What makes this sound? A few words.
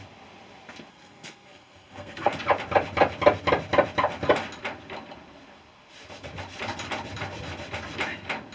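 cloth rubbing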